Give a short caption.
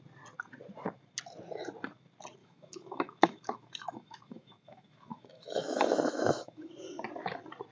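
Two people eating noodles from plastic bowls: utensils clicking and scraping on the bowls and chewing.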